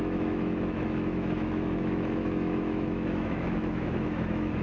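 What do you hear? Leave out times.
ATV engine running steadily at cruising speed along a gravel road, heard from on board the machine, with only small changes in pitch.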